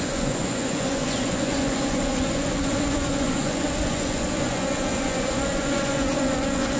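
Steady buzzing hum of a mass of honeybees crowding the exposed frames of an opened hive, heard close up.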